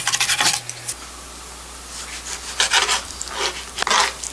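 Kitchen knife slicing raw chicken breast into strips on a plastic cutting board: a quick run of cutting strokes against the board in the first second. Later come a few softer rubbing sounds as the cut meat is pushed and pressed on the board.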